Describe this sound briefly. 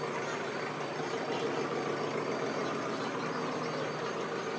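Steady, fast mechanical chattering from the motorbike-and-sidecar roller coaster vehicles in the loading station.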